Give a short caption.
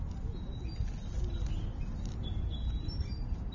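Small birds chirping off and on over a steady low background rumble.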